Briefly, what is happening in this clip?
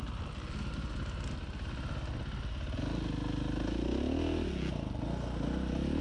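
Dirt bike engine running under load on a rough trail, its revs rising and falling with the throttle.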